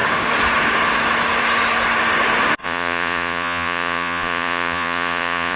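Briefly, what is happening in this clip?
Cordless battery heat gun running steadily, its fan blowing hot air onto a chainsaw crankcase to loosen the crank bearing.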